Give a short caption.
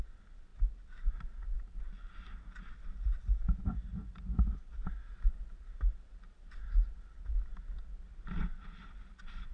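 Irregular low thumping and rumble of wind and movement on a body-worn action camera's microphone, mixed with scattered crunches and scrapes of skis and poles in snow.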